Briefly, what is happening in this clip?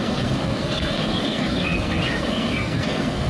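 Henschel Monta narrow-gauge steam locomotive and its coaches running slowly on 600 mm track, coming closer: a steady running noise from the wheels on the rails that grows gradually louder, with a couple of single sharp clicks.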